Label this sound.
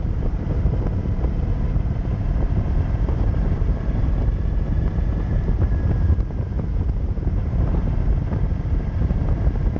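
motorcycle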